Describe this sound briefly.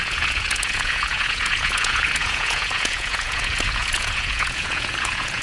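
Chicken pieces frying in hot oil in a wide steel pan.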